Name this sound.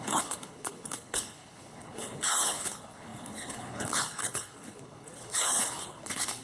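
packing tape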